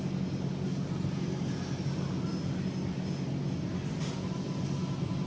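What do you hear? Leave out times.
Steady low mechanical hum.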